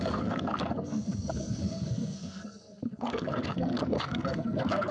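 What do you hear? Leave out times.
Scuba diver breathing through a regulator underwater.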